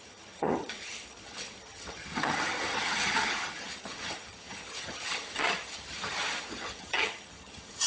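Crockery and cutlery on a wooden table: several sharp knocks of plates and dishes being set down, and a short scrape about two and a half seconds in. Near the end comes a small ringing clink of a fork on a ceramic plate.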